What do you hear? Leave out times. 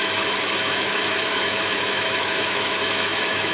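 Electric stand mixer running steadily at an even speed, its motor humming as the beater creams a margarine cake batter in a stainless-steel bowl.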